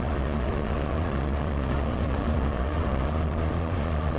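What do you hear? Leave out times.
A diesel train running close by with loud, steady engine and rail noise.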